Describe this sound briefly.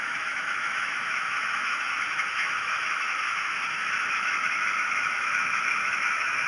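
Model freight train rolling past on layout track.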